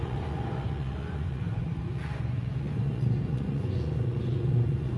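An engine running steadily at an even idle, a constant low hum.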